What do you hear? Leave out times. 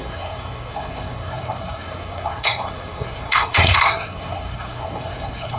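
Metal fork stirring and tossing chopped vegetables in a nonstick saucepan, with irregular scrapes and clinks against the pan.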